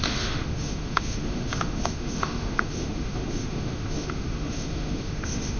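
Small hobby servo motors giving short, high whirs at irregular intervals as a gamepad joystick drives them. Scattered light ticks sound among the whirs, over a faint steady high tone.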